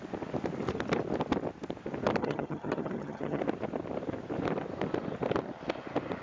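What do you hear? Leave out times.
Wind buffeting the microphone throughout.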